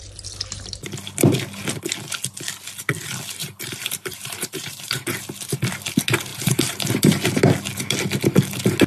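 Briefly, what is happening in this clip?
A hand working soft, wet pizza dough in a stainless steel bowl.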